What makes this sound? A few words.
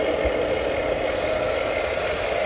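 reversing beeper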